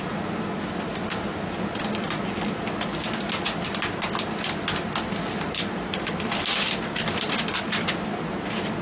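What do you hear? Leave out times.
A sheet of magazine paper handled and pressed onto a spray painting: scattered crisp clicks and crackles of paper.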